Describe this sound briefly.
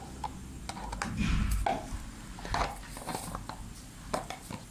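Handling noises as a stretched canvas covered in poured acrylic paint is gripped and tilted: irregular light taps, knocks and rustling.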